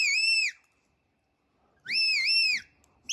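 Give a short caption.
Sheepdog handler's whistle giving commands to a herding dog working sheep: a series of short rising-and-falling whistle notes.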